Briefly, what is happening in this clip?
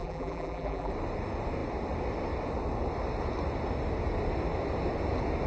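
Steady low rumbling noise that grows slowly louder.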